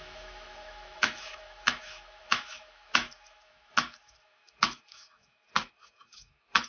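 Kitchen knife cutting through thick slime and tapping down onto a plastic cutting board: a sharp click with each cut, about nine cuts at a little under one a second, starting about a second in.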